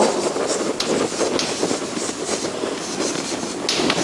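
Chalk scratching across a chalkboard as a word is written out by hand, with a few sharp clicks where the chalk strikes the board.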